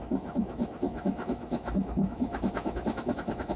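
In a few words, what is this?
scratch-off ticket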